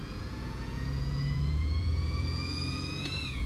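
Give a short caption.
DAF CF 75 garbage truck's diesel engine at full throttle, heard from inside the cab.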